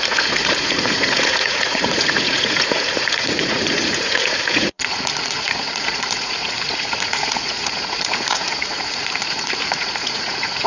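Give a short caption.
Eel pieces deep-frying in hot oil in a wok: a steady bubbling sizzle with frequent sharp pops and crackles.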